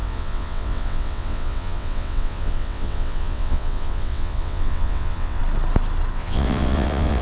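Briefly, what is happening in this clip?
Steady rumble of a moving vehicle, engine and road noise.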